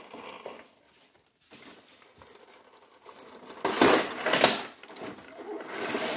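Plastic packaging tray scraping and rubbing against a cardboard box as it is slid out. Soft rustling at first, then a louder, longer sliding scrape a little past halfway.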